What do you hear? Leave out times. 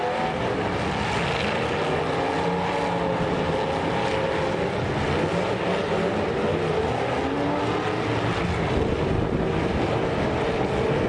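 Several demolition derby cars' engines revving hard at once, their pitches rising and falling over one another as the cars accelerate and ram each other, with an occasional crash of metal.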